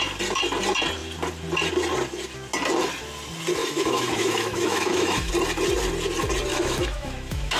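Metal spatula stirring and scraping frying masala in an aluminium pot, with repeated clinks and scrapes against the pot over a steady sizzle.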